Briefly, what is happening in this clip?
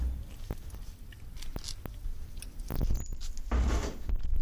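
Cats eating from a metal bowl, with a few sharp clicks and several louder knocks and rustles.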